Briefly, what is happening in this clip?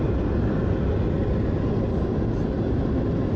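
Automatic car wash equipment running, heard from inside the car's cabin as a loud, steady rushing noise.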